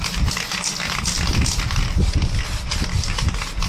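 Aerosol spray-paint can hissing in many quick, irregular short bursts as paint is misted over a paper stencil, with a low rumble of handling underneath.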